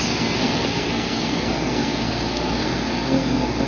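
Steady low background rumble and hiss, with a short high hiss right at the start and a faint knock a little after three seconds in.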